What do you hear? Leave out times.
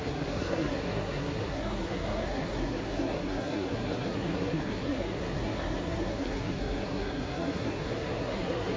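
Madrid Metro 3400-series train heard from inside the car, running through a tunnel: a steady rumble of wheels on rail with electric traction-motor tones.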